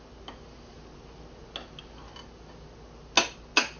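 A table knife cutting French toast on a plate: a few faint taps, then two sharp clinks of metal on the plate about half a second apart near the end.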